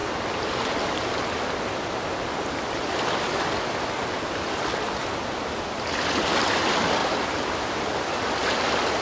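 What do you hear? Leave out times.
Small waves lapping at a lagoon shore.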